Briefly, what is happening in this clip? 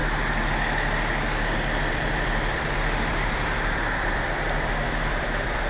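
Engine of a TH2100-type diesel railcar running as the car pulls out of the platform.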